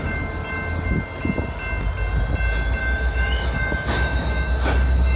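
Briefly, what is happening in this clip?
Freight train of boxcars and covered hoppers rolling past over a road crossing.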